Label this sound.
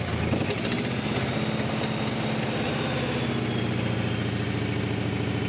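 car engine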